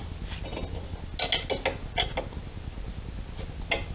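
Allen wrench clinking against the steel caliper mount bolts on an ATV's rear brake, a few sharp metallic clicks in quick succession about one and a half seconds in, a couple more just after, and one more near the end.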